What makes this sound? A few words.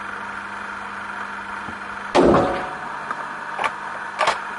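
rifle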